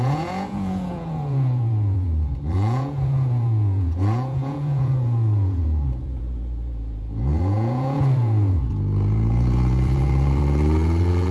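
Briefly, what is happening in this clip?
Toyota Premio's engine through a custom-built exhaust being revved.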